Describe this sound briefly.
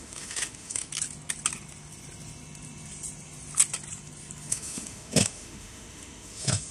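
Macaques moving about and tussling at close range: a run of short scuffing and clicking sounds with low grunts.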